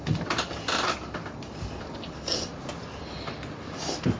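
A child eating: chewing and small mouth clicks with scattered light rustles, and a few soft thumps a little before the end.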